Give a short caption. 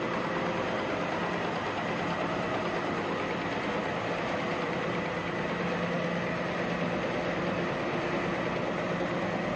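Soudronic FBB 5600 automatic can body welder running.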